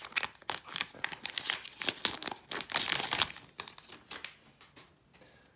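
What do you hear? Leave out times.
Foil wrapper of a Donruss basketball trading-card pack being torn open and crinkled by hand.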